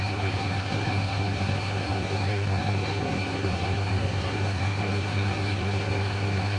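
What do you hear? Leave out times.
Taiwanese-built metal lathe running steadily with its chuck spinning, during light finishing cuts on a bar: a constant low hum with a steady high whine over it.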